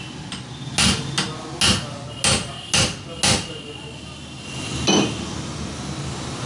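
Hand hammer striking a steel tube held upright in a bench vise while a gas mono-shock absorber is being repaired: sharp metal-on-metal blows with a short ring, six coming faster and faster, then a last single blow near the end.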